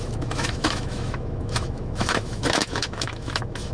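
Plastic snack bag crinkling in the hands, a run of irregular crackles, over a low steady hum.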